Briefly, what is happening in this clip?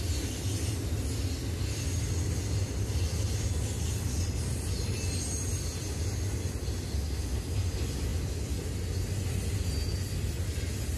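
Double-stack intermodal freight train's container well cars rolling past steadily, a low rumble of wheels on rail with a high hiss and faint, intermittent wheel squeal as the cars round the curve.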